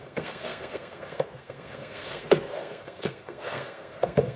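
Cardboard scraping and rustling as a boxed microphone kit is slid out of its outer cardboard sleeve, with a few soft knocks, the clearest about two and a half seconds in and near the end.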